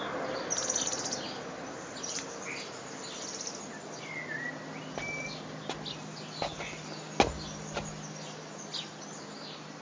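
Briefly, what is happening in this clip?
Outdoor street ambience.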